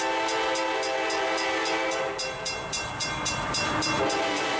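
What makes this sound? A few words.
crossing bell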